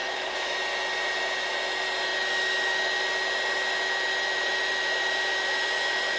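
Small craft heat gun blowing hot air onto a foam sheet to soften it: a steady fan rush with a thin high whine. It cuts off suddenly near the end.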